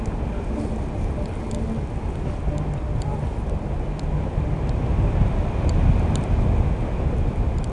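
Wind rushing over the camera's microphone in paraglider flight, a steady low rumble that swells a little past the middle, with a few faint clicks.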